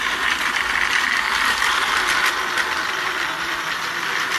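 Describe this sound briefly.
Takara Tomy Plarail toy train (Kiha 183 series 'Asahiyama Zoo' set) running laps on plastic track: its small battery motor whirring and its gears and wheels rattling.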